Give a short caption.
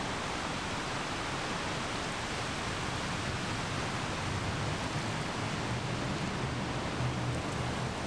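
Heavy rain pouring down in a thunderstorm, a loud, steady, even hiss.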